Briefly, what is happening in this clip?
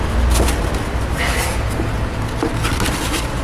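Folding printed scenery board being unfolded and stood up by hand: a brief rustle and several light taps of the board against the table, over a steady low rumble.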